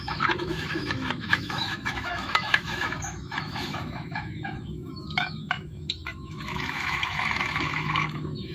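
An old toothbrush scrubbing wet limescale and algae: quick, scratchy, wet strokes, coming thickest near the end.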